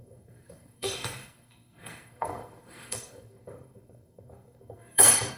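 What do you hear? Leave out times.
Short metallic clanks and rattles of a bench vise being worked and a shock absorber's aluminium remote reservoir being set in its jaws.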